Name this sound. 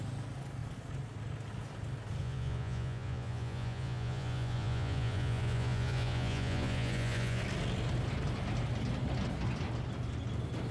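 tractor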